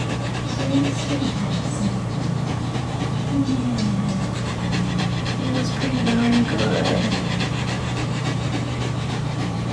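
A greyhound panting quickly and steadily from the effort of swimming during hydrotherapy, over a steady low hum.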